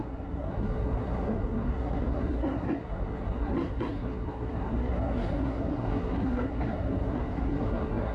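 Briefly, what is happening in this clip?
E231-series electric commuter train running along the line, heard from inside the front car: a steady rumble of wheels on rail with scattered clicks over rail joints.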